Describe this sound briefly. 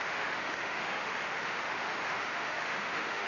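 A large concert audience applauding: dense, steady clapping.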